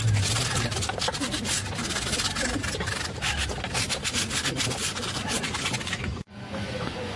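Hand-sanding the edges of a small scroll-sawn wooden horse cutout: quick, irregular rubbing strokes of abrasive on wood. The sound stops abruptly about six seconds in, leaving a much quieter background with a faint steady tone.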